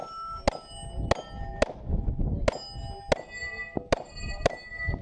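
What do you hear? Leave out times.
Pistol shots in three quick strings, each hit answered by the ringing clang of steel plate targets, with the plates still ringing in the pauses between strings.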